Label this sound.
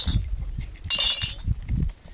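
dishes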